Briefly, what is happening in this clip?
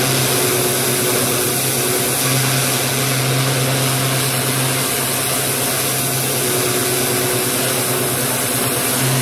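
Pressure washer running steadily, a hum under the hiss of its water jet blasting manure off a concrete shed floor.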